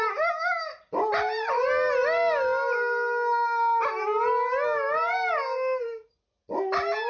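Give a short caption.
Two Alaskan malamutes howling together, their long wavering howls overlapping at different pitches and not quite in tune.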